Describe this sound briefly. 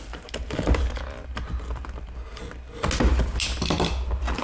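Trading-card packaging being handled and opened: wrappers crinkling and tearing, with a run of irregular sharp knocks.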